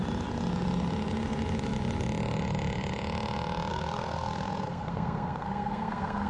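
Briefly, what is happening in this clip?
Dirt bike engine running under way on the bike carrying the camera, its note dipping and rising with the throttle, mixed with wind noise.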